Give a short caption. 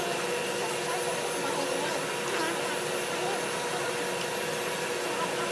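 Electric nail drill running at a steady speed with an even whine, its bit working along the edge of the big toenail.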